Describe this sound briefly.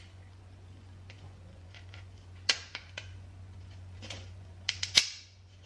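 Irregular sharp plastic clicks and snaps as a white plastic cord-cover channel is handled and flexed on a countertop.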